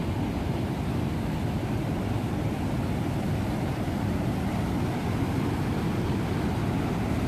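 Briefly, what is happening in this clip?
Mountain river rapids: whitewater rushing over and around boulders in a loud, steady, deep rush of water.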